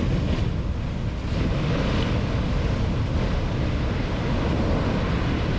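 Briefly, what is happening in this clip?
Heavy ocean surf breaking and washing up a sandy beach, with wind rumbling on the microphone.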